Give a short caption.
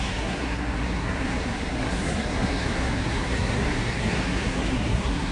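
Steady low rumble of city road traffic, with no single vehicle or event standing out.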